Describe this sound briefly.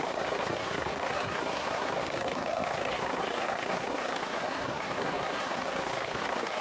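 Messerschmitt-Bölkow-Blohm Bo-105LS helicopter coming in to land.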